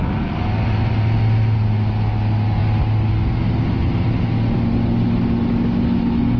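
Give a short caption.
Boat's outboard motor running steadily at speed, with the rush of water and wind.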